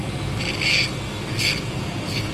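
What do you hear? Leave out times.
Single-blade electric hair clipper running with a steady low hum while it cuts hair over a comb.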